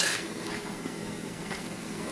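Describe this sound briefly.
Sealed plastic bags of Lego pieces and a paper instruction booklet being handled: irregular crinkles with light clicks of the bricks inside, over a steady low hum.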